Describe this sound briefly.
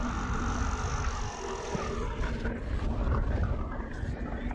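Wind buffeting a helmet or chest camera's microphone over the rumble and rattle of a mountain bike rolling along a dirt trail.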